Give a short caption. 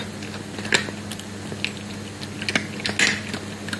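A cat crunching dry food eaten from a hand.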